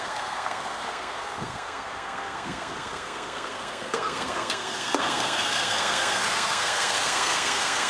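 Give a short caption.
A few clicks at the ignition.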